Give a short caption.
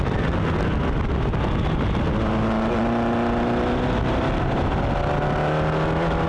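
Formula Easter single-seater race car's engine running at high revs under heavy wind rush on the onboard microphone.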